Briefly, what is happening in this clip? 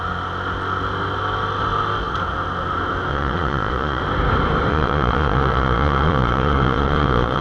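Honda motorcycle engine pulling away and riding along, the engine and wind noise growing louder as it gathers speed.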